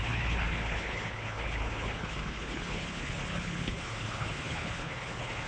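Steady mechanical background hum and hiss, like a fan or distant traffic, with a single sharp click about three and a half seconds in.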